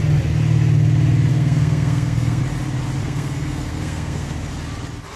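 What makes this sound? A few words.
engine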